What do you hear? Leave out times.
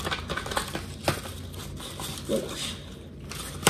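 Paper rustling and crinkling with many quick clicks and snaps as a folded-paper dragon puppet is worked open and shut by hand.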